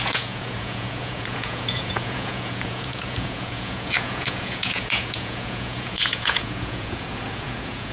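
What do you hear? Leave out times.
Small metal clicks and clinks of bicycle crankset parts, Shimano Deore crank arms, chainring and chainring bolts, being handled and fitted.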